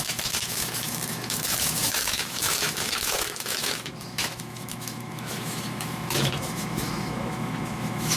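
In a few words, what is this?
card pack wrapper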